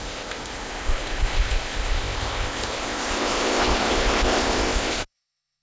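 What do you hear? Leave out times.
Sea surf washing on a beach shore, a steady rushing noise with uneven low buffeting of wind on the microphone.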